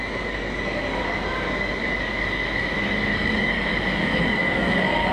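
E721-series electric train pulling away from the platform and passing close by. A steady high motor whine rides over the rumble of the wheels, getting louder as the cars come alongside.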